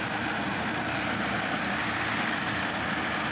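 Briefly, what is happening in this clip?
Tractor engine driving a Farm Mate FM-72 rotary mulcher through dry straw stubble, the rotor shredding the straw; a loud, steady machine noise.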